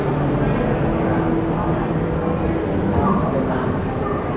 In the MRT station hall, Sony ECM-MS907, Sony Hi-MD MZ-RH1